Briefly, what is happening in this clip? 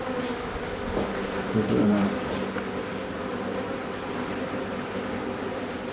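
Honeybee colony buzzing, a steady dense hum of many bees on open comb in a wall cavity, with a few faint light clicks.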